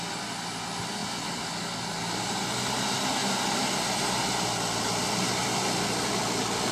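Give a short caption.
JCB 3DX backhoe loader's diesel engine running and revving under load as the machine drives forward and pushes soil with its front loader bucket.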